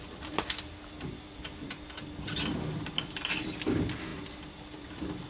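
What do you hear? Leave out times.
Irregular metallic clicks and clinks of hand tools and fittings being handled, as the compression gauge is moved from one cylinder to the next on a Ford 2.2 Duratorq diesel engine.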